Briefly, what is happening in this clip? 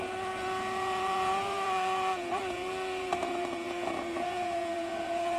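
Honda HRC superbike's inline-four engine at full throttle, heard on board: a steady high-revving note held for long stretches.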